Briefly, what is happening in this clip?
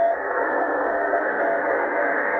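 Morse code from the ARRL code practice broadcast on an Icom IC-R75 shortwave receiver. A keyed tone beeps on and off through a band of hiss from the receiver's 2.4 kHz wide filter.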